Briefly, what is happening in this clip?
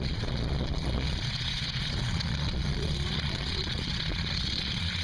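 Engines of several demolition derby cars running loudly as they manoeuvre, with wind on the microphone.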